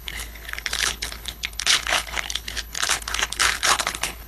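Foil wrapper of a 2013 Topps Strata football card pack crinkling as it is torn open by hand, a run of sharp crackles that stops shortly before the end.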